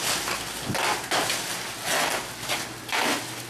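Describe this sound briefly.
Black plastic trash bags crinkling and rustling in irregular bursts as they are pulled and wrapped around a bulky bundle.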